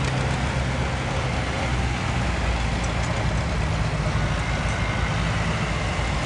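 Heavy engines running steadily: the diesel locomotives of an approaching freight train mixed with classic farm tractors crossing ahead of it.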